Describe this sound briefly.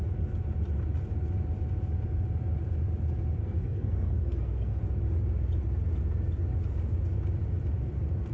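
Cabin noise inside a Boeing 787-9 airliner rolling on the ground: a steady, heavy low rumble from the jet engines and landing gear.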